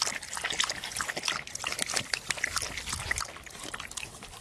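A small dog lapping water from a bowl: quick, irregular wet laps.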